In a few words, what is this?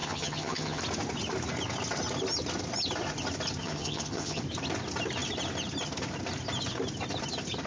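chicken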